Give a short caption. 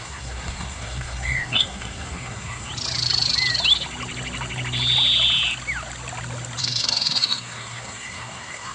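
Shallow stream running over rocks, with animal calls repeating over the water.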